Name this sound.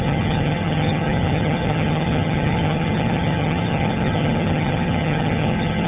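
hum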